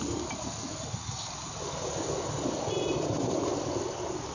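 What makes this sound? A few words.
traffic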